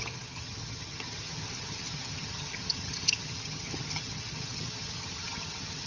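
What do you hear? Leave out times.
Hands splashing and sloshing in shallow muddy water while groping for fish.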